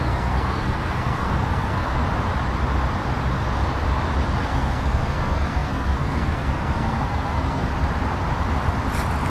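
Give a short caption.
Radio-controlled Edge 540 aerobatic model plane's engine running in flight.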